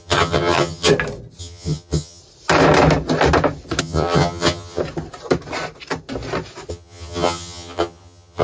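Plastic draining board and chopping board being lifted, handled and set down on a kitchen sink and worktop: a run of knocks, scrapes and clatters, the loudest about three seconds in.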